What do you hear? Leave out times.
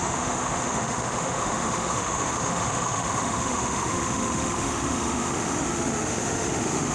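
Scania R410 Euro 6 truck's 13-litre inline-six diesel idling steadily.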